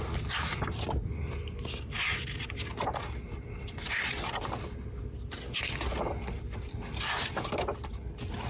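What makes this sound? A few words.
paper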